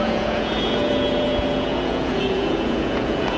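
Indistinct chatter of a waiting crowd over a steady background hum, with no single voice standing out.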